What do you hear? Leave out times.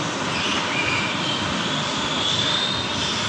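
Piglets squealing in high-pitched, drawn-out, wavering cries, several overlapping through the stretch, over a steady rushing noise.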